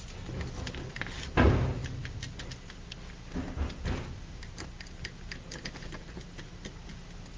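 Light clicks and ticks of a Raymarine ST4000+ autopilot drive unit's gearbox parts being jiggled and fitted together by hand, with a louder knock about one and a half seconds in and a couple of smaller knocks near the middle.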